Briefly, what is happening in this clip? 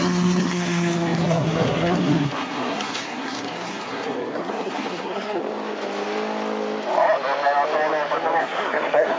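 Folkrace cars racing on a loose gravel track, their engines revving hard and the engine note rising and falling as they accelerate and lift through the corners.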